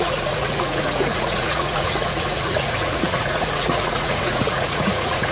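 A small stream trickling and running steadily, with a few faint clicks.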